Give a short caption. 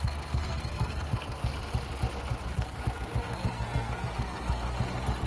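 1957 Ariel NH350's single-cylinder four-stroke engine idling with even, closely spaced exhaust beats.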